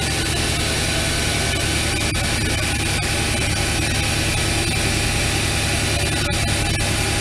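Steady hum and hiss of a powered-up Fadal VMC 6030 CNC vertical machining center running, with a constant low electrical hum under it.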